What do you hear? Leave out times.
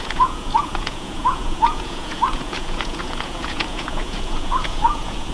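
A young wild boar feeding on the ground.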